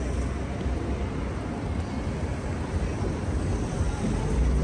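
Outdoor street ambience on a seafront promenade: a steady low rumble under an even hiss. A low steady hum comes in near the end.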